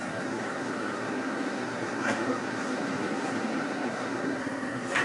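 Excavator's diesel engine running with a steady hum, and two sharp knocks, one about two and a half seconds in and a louder one near the end.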